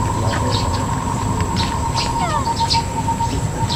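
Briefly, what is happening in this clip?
Short high chirps and squeaky calls from animals, scattered throughout over a faint steady high whine.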